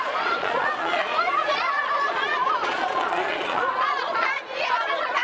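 Many people shouting and talking over one another at once, a continuous tangle of raised voices with no single speaker standing out.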